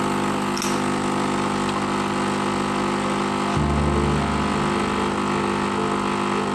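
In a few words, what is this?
coffee machine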